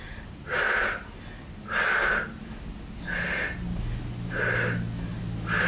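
A woman breathing out hard in a steady rhythm, five short puffed exhalations about one every second and a quarter, with the effort of repeated backward leg swings.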